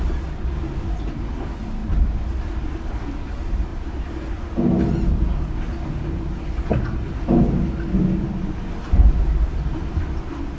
Sang Jung-do disused ferry wharf - Sang Jung-do disused ferry wharf （상中島 부두）
these small islands in Chuncheon lake arenow connected by a new bridge system...the former ferry services have been made redundant...one passenger ferry remains tethered to this wharf...recorded first from ferry side then from the boat side...some turbulence in the recording, nonetheless the low frequency knocking of the boat and pier are of interest...
17 March 2019, 15:00